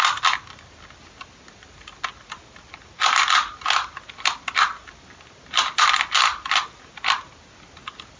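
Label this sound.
Rubik's cube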